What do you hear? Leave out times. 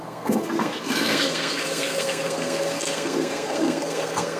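A 2002 Mansfield Alto toilet flushing.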